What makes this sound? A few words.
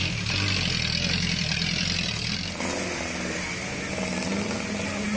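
car engine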